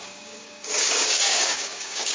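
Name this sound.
packing peanuts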